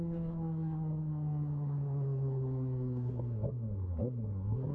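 Kawasaki Ninja ZX-6R 636's inline-four engine, fitted with an aftermarket M4 exhaust, running under way with its note falling slowly as the revs drop. About three and a half seconds in, the pitch dips and recovers a few times before settling.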